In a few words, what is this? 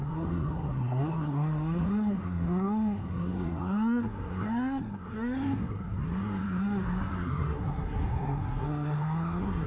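snowmobile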